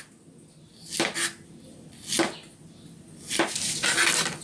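Knife chopping pineapple on a plastic cutting board: four sharp chops about a second apart, then a longer clatter about three and a half seconds in.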